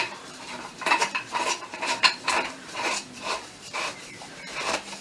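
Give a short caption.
Coat stand parts being handled and fitted: irregular light clinks and clicks of the hook collar and fittings against the pole.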